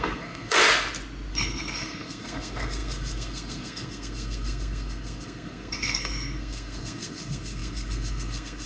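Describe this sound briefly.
Kitchen dishes and utensils clinking as they are handled on a counter.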